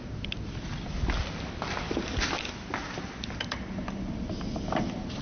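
Footsteps on a hard floor: a few sharp taps roughly a second apart over quiet room tone.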